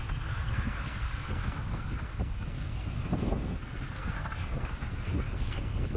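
Wind buffeting a moving action camera's microphone: a steady rushing rumble, with scattered soft knocks.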